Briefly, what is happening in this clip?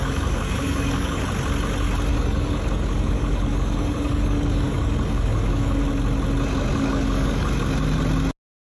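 Street traffic.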